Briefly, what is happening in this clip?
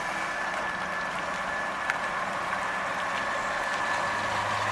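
1961 Ford Galaxie Sunliner driving slowly, its engine running steadily and growing gradually louder as it approaches.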